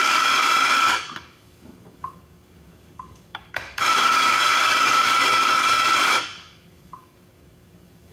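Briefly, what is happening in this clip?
Electric espresso grinder grinding coffee into a portafilter.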